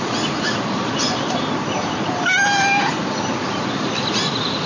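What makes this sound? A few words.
cat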